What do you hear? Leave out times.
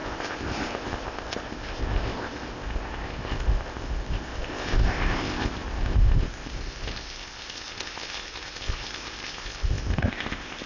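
Heavy rain falling on water and wet ground.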